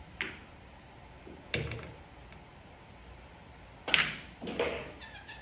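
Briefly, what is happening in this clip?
Sharp clacks and knocks of pool balls after a break-and-run style shot on a pool table: five separate hits spread out.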